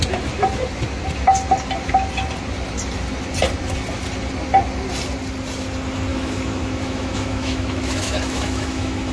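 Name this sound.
cooking utensils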